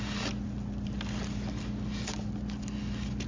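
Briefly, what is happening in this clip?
Rolls of wrapping paper being handled: a few light knocks and rustles.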